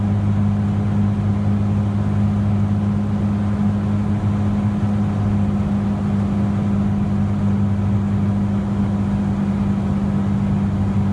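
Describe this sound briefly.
Cessna 182T's six-cylinder Lycoming IO-540 engine and propeller droning steadily in flight, heard from inside the cabin.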